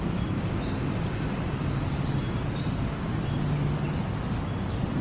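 Steady low rumble of city traffic, with birds giving short high chirps several times over it.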